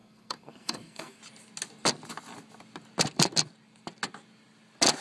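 Hands handling a tarantula enclosure and its substrate: irregular clicks, knocks and rustles, with a quick run of three louder knocks about three seconds in and another loud one near the end.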